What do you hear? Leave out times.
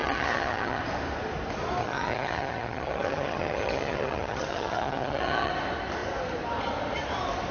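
Badminton rackets hitting a shuttlecock during a doubles rally: sharp, short pings at uneven intervals, echoing in a large sports hall, over the chatter of many voices.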